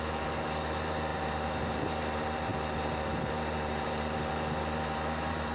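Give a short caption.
Small motorbike engine running steadily under way.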